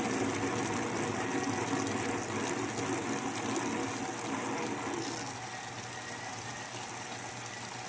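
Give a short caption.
Brastemp top-loading washing machine.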